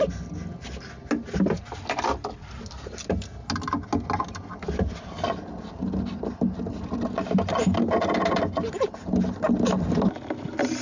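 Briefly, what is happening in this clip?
Irregular knocks, clatter and scraping of tools and plumbing fittings as a boat's marine toilet plumbing is unscrewed and pulled out.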